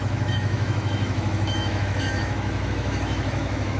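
CN freight train's diesel road-switcher locomotives passing close by: a loud, steady low engine drone with a fast throbbing pulse.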